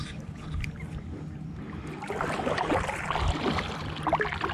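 Kayak paddle strokes in the water. The splashing and dripping grow thicker from about two seconds in until near the end.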